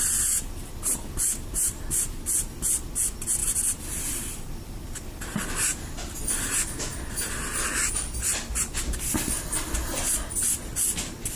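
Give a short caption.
Sharpie marker's felt tip scratching across paper in a quick run of short strokes, as lines and hatching are drawn.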